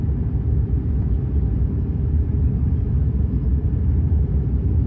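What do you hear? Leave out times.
Steady cabin rumble inside an Airbus A321-131 airliner on approach, from its IAE V2530 turbofans and the air rushing past the fuselage.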